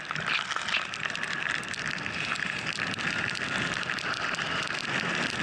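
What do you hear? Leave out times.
Skis sliding and turning through fresh powder snow.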